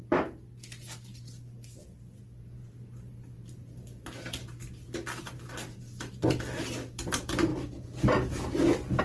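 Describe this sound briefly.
Duct tape being handled and pressed onto an axe head.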